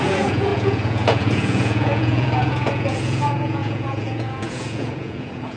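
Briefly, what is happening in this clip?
High-pressure hand pump charging a PCP air rifle.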